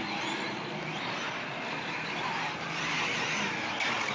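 Electric 4WD short course RC trucks racing on dirt: a rising and falling whine from their motors and gears over the noise of tyres on the track, with one sharp knock near the end.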